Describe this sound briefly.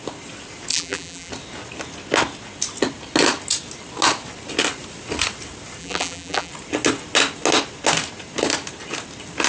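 Close-miked eating with the mouth.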